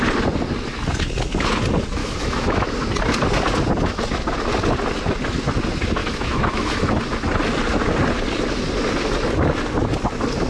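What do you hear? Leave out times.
Wind buffeting the microphone of a mountain bike descending a dirt forest trail at speed, with the tyres rumbling over the ground and frequent knocks and rattles from the bike over bumps.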